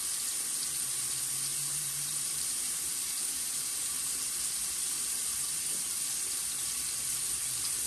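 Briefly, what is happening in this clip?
Bathroom sink faucet running a steady stream of water into the basin and down the open drain: an even, unbroken hiss of running water.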